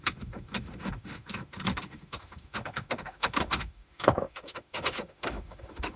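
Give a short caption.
Hand socket driver backing screws out of the radio and control panel in a GMC Yukon's dash: many small metal clicks and scrapes, with a few sharper knocks.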